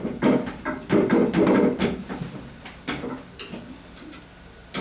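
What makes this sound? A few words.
wooden spindles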